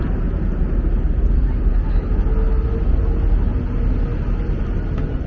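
City street ambience: a steady low traffic rumble with background voices of passers-by.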